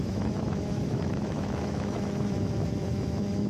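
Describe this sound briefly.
Motor and propellers of the aircraft carrying the camera, running steadily. It is a hum of several tones that drift slightly up and down in pitch, with wind rushing over the microphone.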